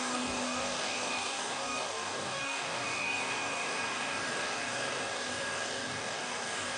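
Steady motor whir of workshop machinery running, with a couple of faint high whining tones held over it.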